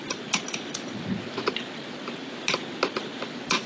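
Steel tweezer tips lightly clicking against a small circuit board and its tiny ferrite memory cores as a fine wire is threaded through them. A few faint scattered clicks, the sharpest near the end.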